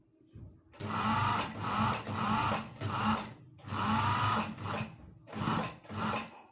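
Sewing machine stitching lace onto a trouser hem. It starts about half a second in and runs in short stop-start bursts, each under a second long, as the fabric is guided through.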